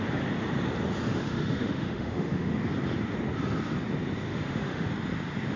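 Wind noise on the microphone, a steady low rumble, with small waves washing onto the shore behind it.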